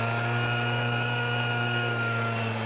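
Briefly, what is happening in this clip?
Small two-stroke engine of a backpack mist-blower sprayer, pull-started.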